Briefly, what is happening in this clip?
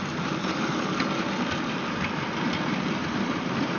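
Lima OO-gauge model Class 52 'Western' diesel locomotive running along the track, its small electric motor whirring and wheels rattling on the rails.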